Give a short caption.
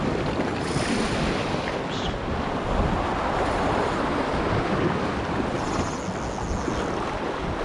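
Sea surf washing against shoreline rocks, a steady rushing noise, with wind buffeting the microphone.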